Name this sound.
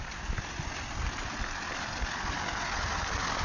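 wind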